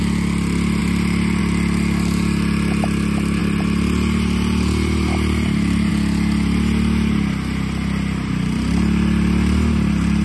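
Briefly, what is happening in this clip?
A 301cc Predator single-cylinder go-kart engine, driving through a torque converter, runs hard as the kart's tires churn through pond water.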